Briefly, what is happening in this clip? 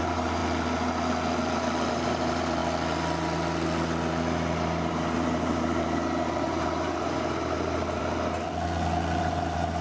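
Schlüter 1250 tractor's diesel engine pulling heavy loaded trailers up a grade, a steady, even drone.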